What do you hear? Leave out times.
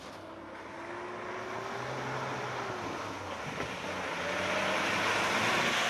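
Lada Niva 4x4 driving through deep mud toward the listener and passing close by, its engine revving with the pitch rising and falling as the tyres churn and splash through the mud.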